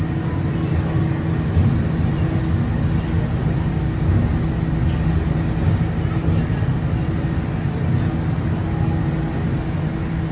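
Ferry's engines running with a steady low rumble and a constant hum.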